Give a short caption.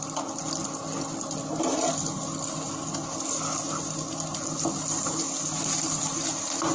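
Potato tikkis shallow-frying in oil in a non-stick pan: a steady sizzling hiss, with a couple of sharp taps of a metal spatula on the pan as the tikkis are turned over.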